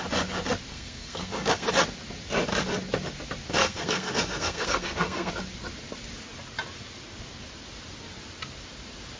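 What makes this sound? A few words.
scraping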